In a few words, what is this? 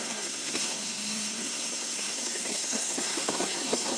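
electric drill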